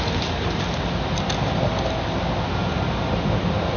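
Steady low background rumble of outdoor ambience, with a few faint light clicks about one and a half seconds in.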